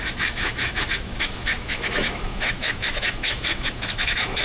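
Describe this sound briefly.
Paintbrush scratching over watercolour paper in rapid short dry-brush strokes, a faint scratchy rasp broken by brief pauses.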